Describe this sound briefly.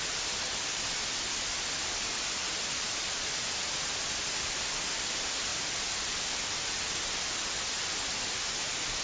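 Steady hiss of an open recording microphone's self-noise, strongest in the treble and unchanging throughout; nothing else is heard.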